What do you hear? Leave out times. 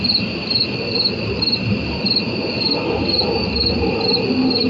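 Night insects calling.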